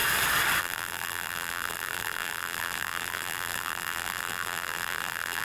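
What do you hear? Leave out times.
Toy car's small battery-powered electric motor and gears whirring steadily as it drives.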